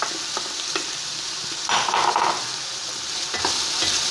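Minced garlic and chopped onions sizzling in olive oil in a stainless steel pot, stirred with a wooden spoon. About two seconds in there is a sharp knock and a brief clatter against the pot.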